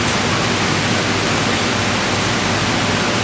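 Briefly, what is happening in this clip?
Steady hiss of background noise.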